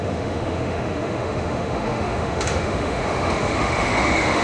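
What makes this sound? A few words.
diesel locomotive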